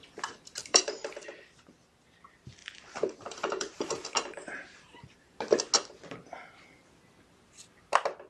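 Bursts of clattering and rustling, in four short clusters, from kittens scrambling and being handled around a plastic scale and towel.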